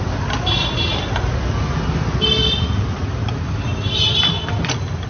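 Slotted steel spatula clicking and scraping against an aluminium frying pan as bread slices are pressed and turned, over a steady low rumble. Three short high toots sound in the background, about a second, two and a half seconds and four seconds in.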